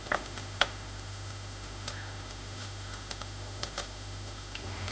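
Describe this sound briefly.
A rolled flauta frying in a saucepan of hot oil: a steady sizzle with frequent sharp crackles and pops.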